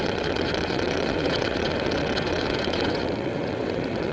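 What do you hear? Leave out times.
Buell 1125R sport bike's V-twin engine running at road speed under a steady rush of wind and road noise.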